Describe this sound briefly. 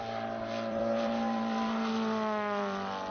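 Valach two-cylinder boxer petrol engine of a large model Pitts biplane running at speed in flight, growing louder as the plane comes close.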